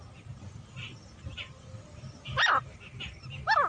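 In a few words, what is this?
grey francolin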